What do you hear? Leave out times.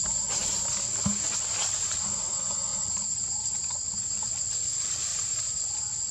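Steady, high-pitched drone of an insect chorus.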